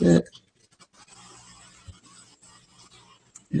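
Brief voice sounds at the start, then near silence over the video call with faint scattered clicks, and speech resuming just at the end.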